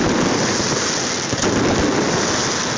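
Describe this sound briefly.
Aerial fireworks display going off in a loud, dense barrage: rapid, overlapping bursts with no break.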